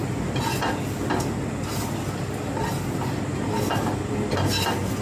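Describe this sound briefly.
A spatula scraping fried taro pieces out of a non-stick kadhai and knocking against the pan and a steel bowl: scattered short taps and scrapes, about a dozen, over a faint steady hum.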